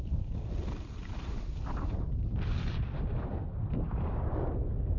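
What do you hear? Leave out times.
Wind buffeting the microphone as a skier runs downhill, a steady heavy rumble.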